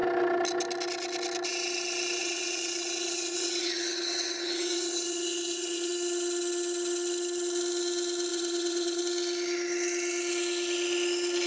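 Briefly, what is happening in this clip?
Makita 9820 electric wet sharpening stone running with a steady motor hum, while a plane iron held in a jig is ground against its coarse 120-grit wheel with a scraping rasp that comes and goes. This is rough grinding to re-establish a bevel that is far from 25 degrees.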